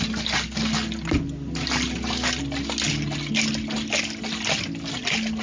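Canned Clamato Caesar cocktail being poured and sloshed into a glass: irregular splashes and drips, with one sharper knock about a second in.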